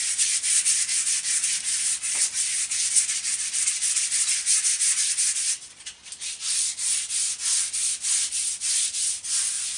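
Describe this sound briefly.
Wood rasp scraping back and forth in quick, even strokes along a rattan stave, stripping the bark and rounding the cane.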